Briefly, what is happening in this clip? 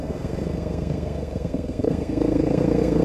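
Dirt bike engine running as the bike rides a trail, its pitch rising and falling again and again as the throttle is worked. A few sharp clicks and some clatter come through.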